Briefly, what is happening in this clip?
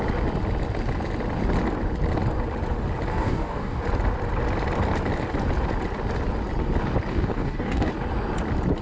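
Wind rushing over the camera microphone while a mountain bike rolls along a rutted dirt trail, its tyres and frame rattling over the ground in a steady loud noise.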